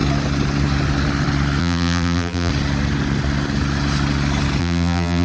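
Helicopter rotor and engine running steadily, a low even hum with no change in pitch.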